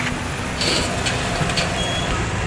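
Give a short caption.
JCB crawler excavator's diesel engine running steadily as the machine swings and dumps a bucket of sand and gravel into a dump truck.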